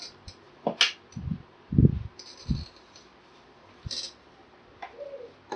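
Dry-erase marker drawing on a whiteboard: short raspy squeaks of the tip on the board, with scattered clicks and light knocks against the board.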